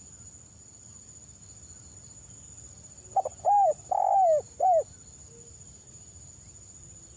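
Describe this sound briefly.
Spotted dove cooing.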